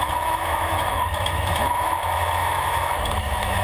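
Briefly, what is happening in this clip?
Engine and dirt-road noise inside the cab of an off-road race truck under way, a loud steady rumble with the engine note rising and falling as it revs.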